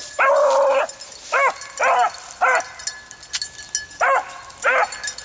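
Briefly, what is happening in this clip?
A single beagle baying while running a rabbit's track.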